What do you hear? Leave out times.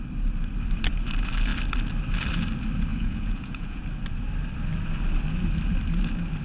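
Mini Cooper S running flat out through an autocross course, heard from a microphone mounted outside low by the rear wheel: a steady low rumble of wind buffeting, tyre and engine noise, with a few sharp clicks scattered through it.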